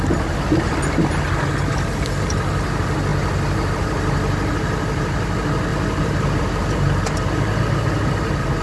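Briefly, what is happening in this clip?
Pickup truck engine running at low speed, heard from inside the cab as the truck drives slowly along a dirt track.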